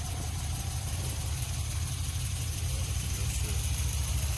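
Box-body Chevrolet Caprice engine idling steadily, a loud low exhaust note.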